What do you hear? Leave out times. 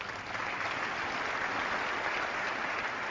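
Large audience applauding.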